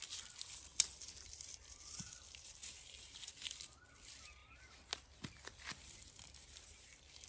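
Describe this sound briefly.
Rustling and crackling of leafy garden plants being pushed through and handled, with scattered sharp snaps and clicks.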